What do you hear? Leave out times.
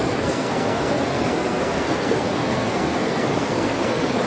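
Running water, a steady, even rush with no breaks or single splashes.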